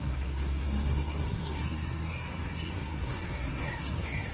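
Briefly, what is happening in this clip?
Outdoor ambience of small birds chirping in short scattered calls.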